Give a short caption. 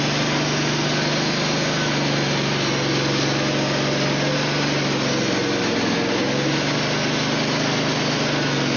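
Wood-Mizer LT15 portable band sawmill running, sawing through a hard maple log: a steady engine note under the hiss of the band blade in the wood.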